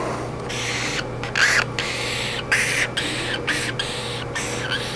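Felt-tip marker squeaking and scratching across flip-chart paper in a quick series of short strokes, drawing a stepped line.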